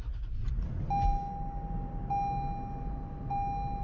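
The 2024 Toyota 4Runner's 4.0 L V6 starting and settling into a low idle, heard from inside the cabin. From about a second in, a dashboard warning chime sounds a steady tone that repeats about every second and a quarter.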